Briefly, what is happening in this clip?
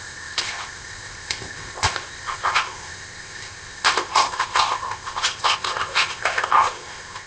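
A metal teaspoon scraping and tapping inside a plastic yogurt pot as the yogurt is spooned out into a jug of milk.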